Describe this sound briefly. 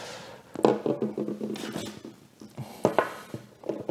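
Resin and PVC statue parts being handled and set down on a tabletop: a few light knocks with soft handling rustle between them.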